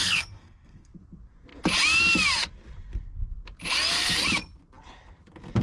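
Power drill with a 3 mm bit drilling a series of small holes to make a makeshift strum box, the strainer for the bilge pump's intake. There are three short bursts, each whine rising as the drill speeds up and falling as it runs down, and a sharp click near the end.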